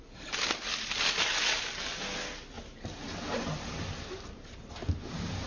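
Blue protective plastic film being peeled off a stainless steel microwave's casing: a noisy peel lasting about two seconds, then quieter rustling, with a single sharp knock near the end.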